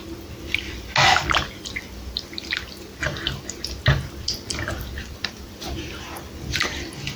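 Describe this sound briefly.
Silicone spatula stirring raw chicken pieces through a wet tomato and spice mixture in a frying pan: faint, irregular wet squelches and light scrapes against the pan.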